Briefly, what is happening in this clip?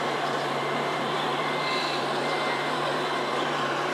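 Radio-controlled scale Volvo FH tractor-trailer driving slowly, its sound module giving a steady truck-engine drone over an even background noise.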